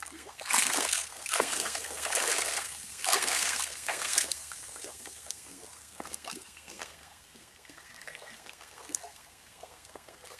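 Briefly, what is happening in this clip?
Footsteps wading and splashing through ankle-deep seawater over a flat rock shelf.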